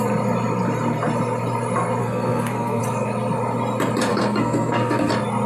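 Wooden spatula scraping and tapping in a skillet as ricotta is spread over pasta in sauce: a run of short taps and scrapes starting about four seconds in, the loudest near the end, over a steady low hum.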